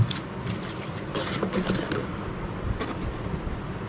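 Cardboard boxes and packaging handled on a tabletop: scattered knocks and rustling as items are moved and set aside, with a sharp thump just after the start.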